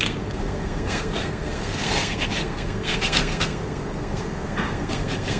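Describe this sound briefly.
Pencil sketching on rough watercolour paper: a series of short, faint scratchy strokes.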